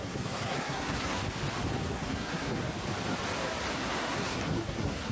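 An 18–20 m waterfall pouring into its plunge pool: a loud, steady rush of falling water, with wind buffeting the microphone.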